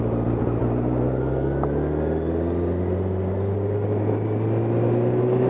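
Suzuki GSX750F motorcycle's inline-four engine pulling steadily in one gear, its note rising slowly as the bike gains speed, heard from on the bike while riding.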